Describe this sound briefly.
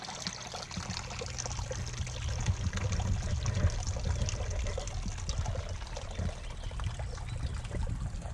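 Water trickling and splashing in a small garden barrel fountain, running from a spout into wooden tubs, over a low rumble.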